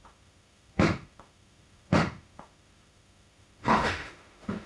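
A series of sharp knocks, about one a second with a longer gap before the last. Each dies away quickly and is followed by a faint tap.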